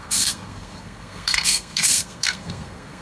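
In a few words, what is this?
spray can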